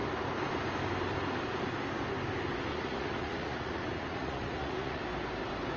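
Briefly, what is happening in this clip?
Widebody cargo jet in DHL livery taxiing, its jet engines running at low taxi power.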